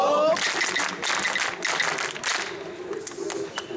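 A crowd of people clapping their hands together in a burst lasting about two seconds, after a drawn-out call from a man's voice.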